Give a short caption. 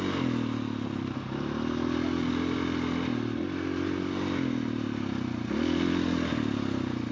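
Dirt bike engine running under load on a trail ride.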